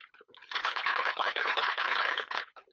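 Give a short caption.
Ice rattling hard in a metal cocktail shaker as a drink is shaken: a fast, dense rattle in two bouts with a short break between them.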